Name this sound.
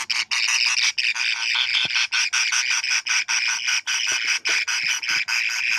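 budgie chicks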